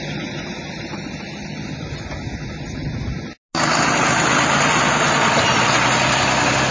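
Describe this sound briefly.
Large farm tractor's diesel engine running steadily under load while towing an armoured vehicle.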